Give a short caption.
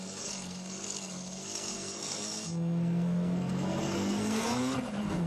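Turbocharged Nissan KA four-cylinder in a 240SX revving hard, its pitch climbing and dropping again and again.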